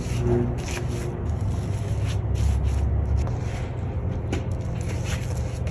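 A bristle paintbrush stroking sealer onto a carved cedar surface: soft, irregular brushing and rubbing strokes over a low steady hum.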